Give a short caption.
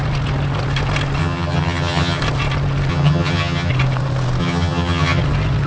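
ATV engine running steadily while towing a homemade log-skidder arch loaded with a pine log.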